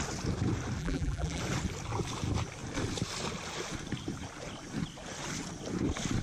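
Water splashing and sloshing as feet wade through a shallow, muddy stream, in uneven surges, with wind buffeting the microphone.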